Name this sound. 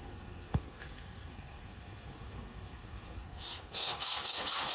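sanding block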